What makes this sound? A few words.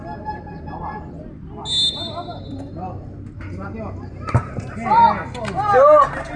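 shouting voices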